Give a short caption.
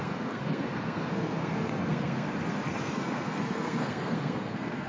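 Steady wind buffeting the microphone over the wash of water, with a low, even rumble underneath.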